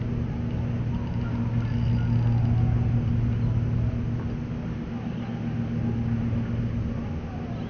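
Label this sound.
boat engine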